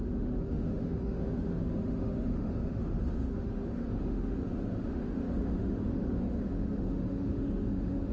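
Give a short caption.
Car cabin noise while driving on a city road: a steady engine and tyre rumble.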